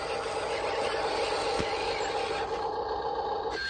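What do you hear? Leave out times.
Huina 1573 radio-controlled dump truck running.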